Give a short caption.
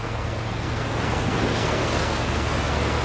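Wind buffeting the microphone and sea waves washing against a rocky shore.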